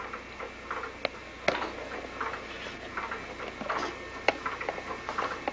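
Baby swing ticking, about three short ticks a second.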